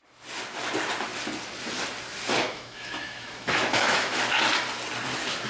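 Cardboard cereal box rustling and crinkling in irregular bursts as it is clumsily handled with boxing gloves, louder about halfway through and once near the end.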